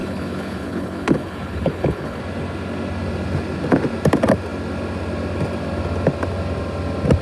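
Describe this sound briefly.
ASUS X543UA laptop's cooling fan running steadily with a whirring, jet-engine-like hum from the broken-down machine.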